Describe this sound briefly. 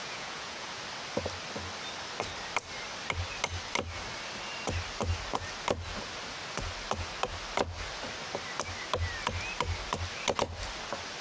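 A hatchet chopping and shaping a small block of wood braced on a log.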